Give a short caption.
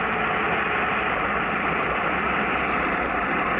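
Steady rush of wind and road noise from travelling downhill at about 50 km/h, unchanging throughout.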